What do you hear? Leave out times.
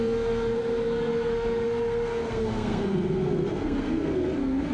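Kawasaki ZX-6R's inline-four engine held at high revs in sixth gear.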